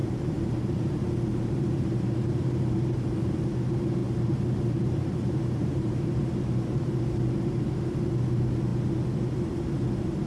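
Airplane cabin interior in flight: a steady low drone of engine and airflow noise with a constant low hum.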